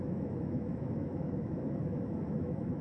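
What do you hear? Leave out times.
Steady cabin noise of an airliner in flight, heard from a window seat over the wing: an even rumble of engines and rushing air with a steady low hum and a faint high whine.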